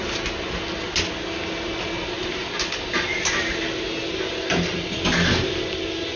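Steady hum inside a cruise ship's passenger elevator, with a few light clicks and one louder thump about four and a half seconds in.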